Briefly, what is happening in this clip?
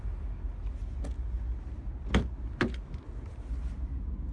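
Several sharp knocks and clicks from a car's tailgate and doors being handled.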